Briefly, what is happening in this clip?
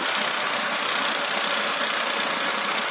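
A tractor-driven straw reaper at work, its cutting and threshing mechanism running together with the New Holland 5500 turbo tractor's engine under load: a steady, dense mechanical noise that does not change.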